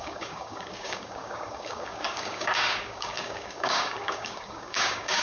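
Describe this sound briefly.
Dry ice in water bubbling and gurgling steadily inside plastic cups.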